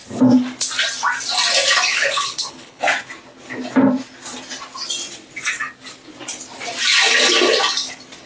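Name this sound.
water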